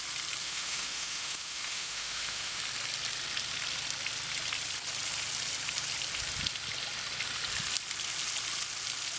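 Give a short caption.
Steady hiss of water rushing and splashing down a small rocky stream channel.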